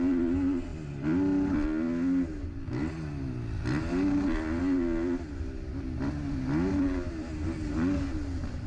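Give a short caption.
KTM 450 four-stroke motocross bike ridden hard, its engine revving up and down continuously as the throttle is opened and shut, with several brief drops where the throttle is chopped.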